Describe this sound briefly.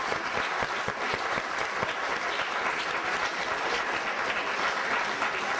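Audience applauding: many people clapping together in a dense, steady clatter.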